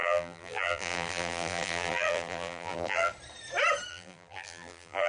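Phu Quoc Ridgeback puppies giving about seven short, high-pitched barks and yips, spaced irregularly.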